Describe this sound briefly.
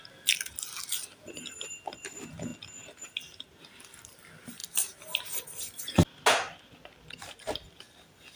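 A person chewing and biting into a pastry close to the microphone.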